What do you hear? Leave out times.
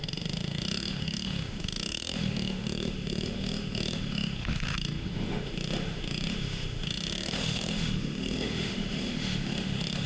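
Small stunt motorcycles running in short throttle bursts, the engine note rising and falling as the bikes are wheelied and ridden past. Several sudden loud revs stand out.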